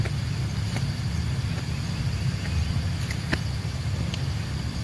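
Crickets chirring in a steady high drone, over a low rumble and a few faint clicks.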